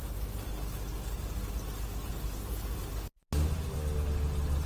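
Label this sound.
combine harvester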